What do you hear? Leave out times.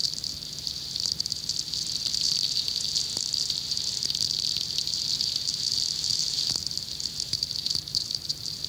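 Sferics, the natural radio pulses from distant lightning made audible through a VLF receiver: a dense, steady crackling with a high hiss and scattered sharper clicks, over a low hum.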